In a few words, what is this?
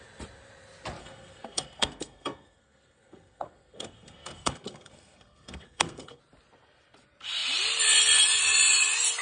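power tool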